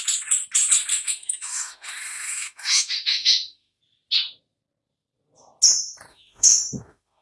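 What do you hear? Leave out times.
Caged sunbird calling.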